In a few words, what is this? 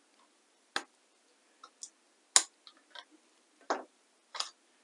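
RAM module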